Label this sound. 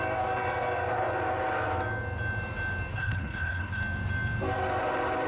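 train horn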